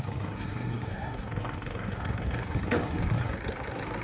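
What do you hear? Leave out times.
Swaraj 843 XM tractor's diesel engine running.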